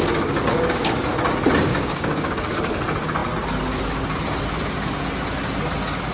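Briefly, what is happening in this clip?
Forklift engine running steadily while it holds a car on its forks.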